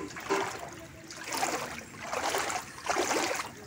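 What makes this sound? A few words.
wading footsteps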